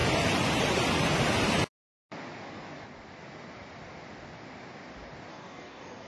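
Swollen floodwater rushing in a torrent, a loud steady rush that cuts off about one and a half seconds in. After a short silent gap comes a quieter, duller steady rush of a flooded river heard from further away.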